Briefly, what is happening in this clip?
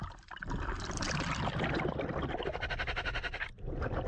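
Diver breathing underwater through a scuba regulator: hissing breaths and gurgling, rumbling exhaust bubbles.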